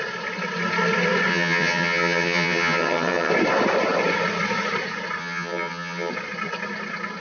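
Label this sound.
engine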